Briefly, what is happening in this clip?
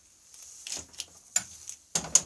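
Hand tools working a snowmobile's engine mount nuts: irregular metallic clicks, clinks and knocks of a socket wrench and breaker bar on the bolts, with a few louder clunks.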